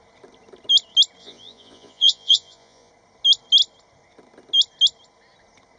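Rain quail giving its mating call: sharp, high, upward-sweeping whistled notes in pairs, five pairs at a steady pace of about one pair every second and a quarter.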